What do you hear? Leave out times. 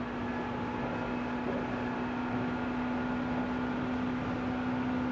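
Running sound of a JR 205-series electric train heard inside the motor car: the externally fan-cooled MT61 traction motors and gearing hum at one steady pitch over the rumble of wheels on rail, the train holding a steady speed.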